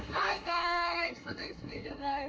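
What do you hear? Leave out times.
Low, steady road and engine rumble inside a moving taxi's cabin.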